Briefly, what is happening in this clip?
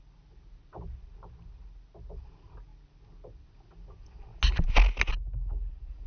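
Choppy sea water lapping and slapping against the hull of a plastic Hobie Revo 13 sit-on-top kayak, with a constant patter of small splashes.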